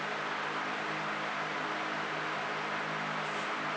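Steady background hiss with a faint low hum, unchanging throughout, with no distinct sound events.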